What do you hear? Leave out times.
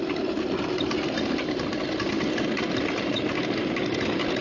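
Duplo and Lego model stationary engine running, its plastic mechanism turning steadily with a fast, uneven clatter of small clicks.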